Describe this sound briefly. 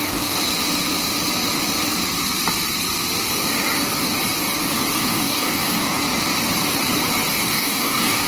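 Large vertical band saw running steadily while wooden planks are fed through its blade, a continuous loud hiss of the blade cutting wood.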